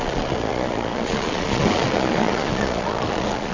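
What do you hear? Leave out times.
Gentle waves of the Sea of Azov washing in the shallows, with wind buffeting the microphone.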